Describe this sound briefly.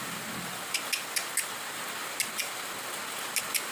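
Heavy monsoon rain falling steadily.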